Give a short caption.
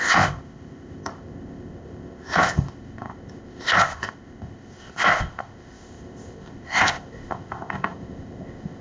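Victorinox 8-inch chef's knife chopping carrot sticks on a wooden cutting board.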